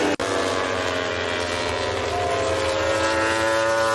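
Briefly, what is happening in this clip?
Racing motorcycles passing along the circuit one after another. The engine note rises and falls in pitch as each bike goes by, with several passes overlapping.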